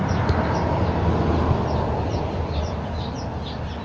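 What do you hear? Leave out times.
Small birds chirping over and over above a steady outdoor rushing noise.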